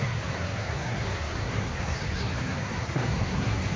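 Steady outdoor background hiss, with two faint short high falling notes about two seconds in and a soft tap about three seconds in.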